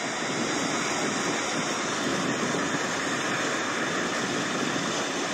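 Steady rushing noise of wind and sea surf, the original stereo sound of a seaside home video shot on a Panasonic NV-S7 camcorder, heard through computer speakers and re-recorded by a second camcorder.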